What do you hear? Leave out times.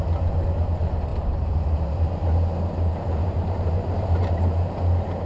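Heavy diesel engine of earthmoving machinery running steadily with a deep, even drone.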